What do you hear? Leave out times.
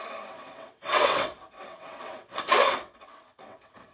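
Flat steel hand file stroking back and forth through a slot in a thin stainless steel sheet, rasping on each stroke as the blade opening is filed out.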